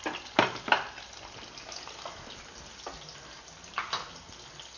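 Pancakes sizzling faintly in a frying pan, with several sharp clicks of a fork against a plate, a quick cluster in the first second and more about three and four seconds in.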